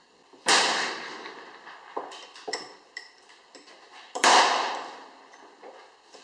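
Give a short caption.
Small metallic clicks and knocks as a hand works the cylinder of a black-powder percussion revolver.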